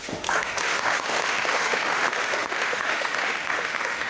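Audience applauding: a dense patter of clapping that swells about half a second in and holds steady.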